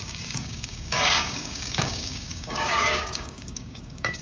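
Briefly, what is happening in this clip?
Thick bologna slices sizzling on a gas flat-top griddle.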